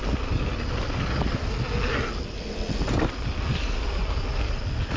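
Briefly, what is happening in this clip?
Wind buffeting the microphone as a mountain bike rolls fast down a dirt trail, a steady low rush with tyre noise and small knocks from the bumps.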